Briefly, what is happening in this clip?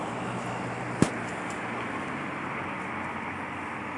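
Diesel locomotive of an approaching train rumbling steadily in the distance, with a low engine hum under an even noise.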